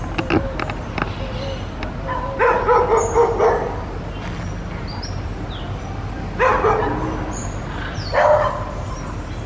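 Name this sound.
dog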